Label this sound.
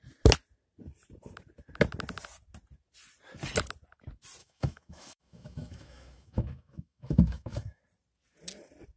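handling noise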